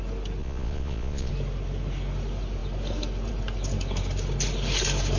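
Steady low hum, with a few light clicks and scrapes about four and a half seconds in.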